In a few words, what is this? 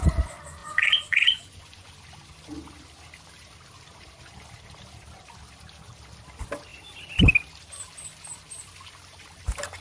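bulbul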